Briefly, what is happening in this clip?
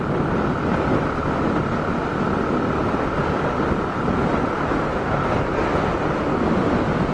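Yamaha YB125SP's single-cylinder four-stroke engine running steadily at cruising speed, with wind rushing over the camera microphone.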